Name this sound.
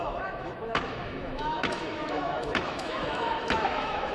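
claps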